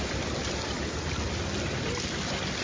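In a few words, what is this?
engine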